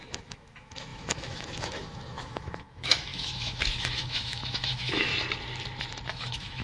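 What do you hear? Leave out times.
Rubber-gloved hands working on an open engine cylinder head, making scattered small clicks and rustling over a steady low hum.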